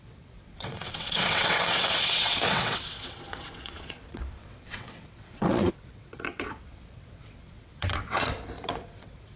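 A hiss lasting about two seconds, then several sharp metallic clacks, the loudest about five and a half seconds in and a cluster near the end, as a bottomless portafilter is handled and seated into the brass group head of a Cimbali Microcimbali lever espresso machine.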